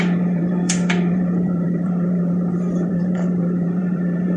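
A faint steady low hum from the running PC and its cooling fans, with a few soft clicks, two close together about a second in and one past the middle, as buttons on the RGB lighting remote are pressed.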